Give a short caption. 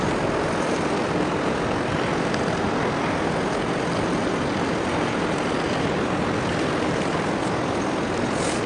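A small harbour launch's engine drones steadily with a low hum of several steady tones.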